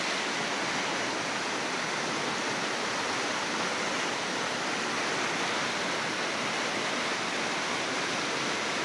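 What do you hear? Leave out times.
A river in flood.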